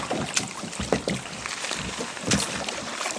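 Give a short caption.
A person climbing into a plastic sit-in kayak in shallow water: water sloshing and splashing around the legs and hull, with scattered knocks and clatters against the plastic hull.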